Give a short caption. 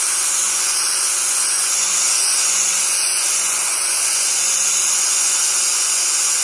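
Pressure washer blasting a steady high-pressure jet of water onto a plastic canoe hull: a constant hiss of spray with the washer's motor and pump humming underneath.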